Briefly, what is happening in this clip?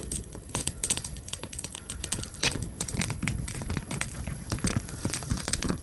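Wood campfire crackling.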